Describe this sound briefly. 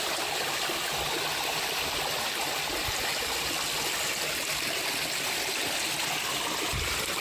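Creek water running steadily over rocks.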